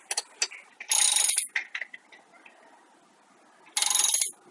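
Socket ratchet wrench clicking in two quick runs, about a second in and again near the end, as a bolt for the brake hose clamp is driven in.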